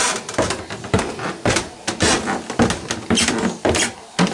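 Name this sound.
footsteps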